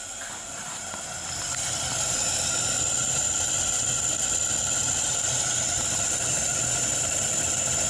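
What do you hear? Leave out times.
Ten-year-old bathroom ceiling ventilation fan running with a steady high whine over a low rattling rumble: the abnormal noise that has come back in this aging unit.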